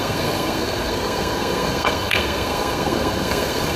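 Snooker cue tip striking the cue ball, then about a quarter second later the cue ball clicking sharply into a red, against a faint, hushed arena background.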